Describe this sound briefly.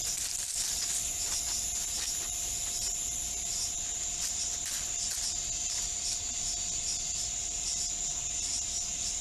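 Forest ambience picked up by a trail camera. A steady high insect drone runs over a fainter steady lower tone, broken by scattered short crackles and taps in the dry leaf litter where a deer steps and feeds.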